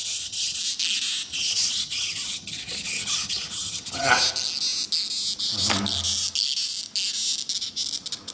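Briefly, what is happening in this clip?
Long-horned beetle stridulating: a continuous high-pitched rasping squeak made of many rapid clicks, the squawking call these beetles give when disturbed.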